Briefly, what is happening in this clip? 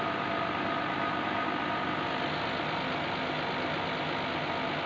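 Diesel fuel-injection pump test bench running a Bosch VE distributor pump at a steady speed, with the pump's injectors spraying diesel into the test glasses: a loud, even mechanical running noise with a steady whine.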